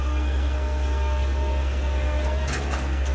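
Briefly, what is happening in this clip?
Doosan DX140 excavator's diesel engine running steadily with a low hum while the boom swings.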